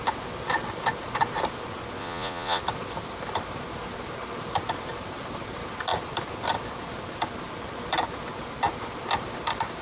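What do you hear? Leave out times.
Metal hand scaler tip clicking against the plastic teeth of a dental typodont while scaling the lower front teeth.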